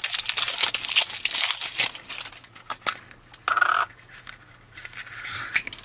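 Plastic shrink wrap crinkling and tearing as it is peeled off a Fashems blind capsule, with a short squeak of plastic just before four seconds in and more crinkling near the end.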